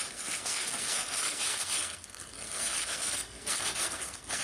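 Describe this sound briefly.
Paper towel rubbing and crinkling against a Mercedes M272 EGR valve as it is wiped down with carburettor cleaner, in uneven scrubbing strokes with a couple of short pauses.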